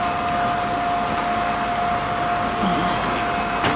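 Building-site background: a steady mechanical drone with a constant hum, as of site machinery running, with a couple of sharp clinks near the end.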